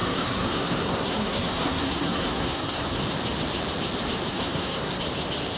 金樽遊憩區, Donghe Township - Cicadas sound
Cicadas sound, Sound of the waves, Traffic Sound
Zoom H2n MS +XY
Donghe Township, 花東海岸公路113號, 8 September 2014